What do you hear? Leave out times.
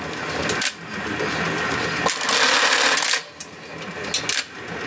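Juki LK-1852 industrial bartacking machine sewing bartacks.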